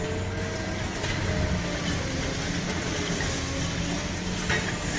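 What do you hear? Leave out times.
Liebherr R 944 C demolition excavator working: its diesel engine running steadily under hydraulic load while the long-reach demolition jaw crushes concrete. Sharp cracks and crashes of breaking concrete and falling debris.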